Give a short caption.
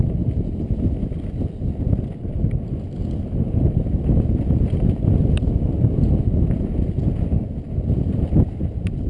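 Mountain bike descending a dirt trail at speed: a dense rumble of tyres and wind buffeting the microphone, with scattered clicks and knocks from the bike.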